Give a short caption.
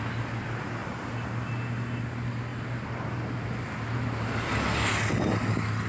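Road traffic on a city flyover: a steady rush of cars and auto-rickshaws passing, over a constant low engine hum.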